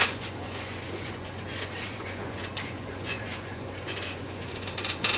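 Brief rustling and clinking of small objects being handled, loudest right at the start and again about five seconds in, over a steady low hum.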